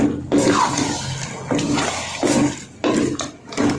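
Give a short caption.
A wooden spatula stirs chicken pieces through thick gravy in a stainless steel pot. It scrapes and knocks against the pot many times in quick, uneven succession.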